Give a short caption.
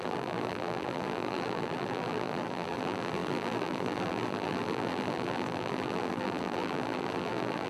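Steady rush of breaking surf and rough water on a river bar.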